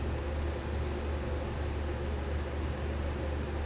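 Steady low hum with an even hiss over it, machine background noise of the fan kind.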